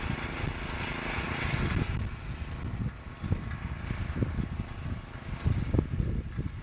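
Small gasoline garden tiller engine running steadily under load while tilling soil between potato rows, with irregular low rumbles over it.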